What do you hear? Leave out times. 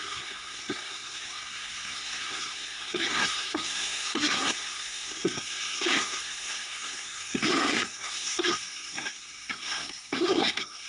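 Onion-tomato masala with freshly added chilli powder sizzling in oil in a metal pot.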